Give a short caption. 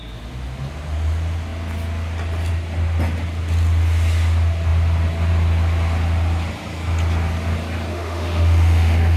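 Engine running steadily nearby.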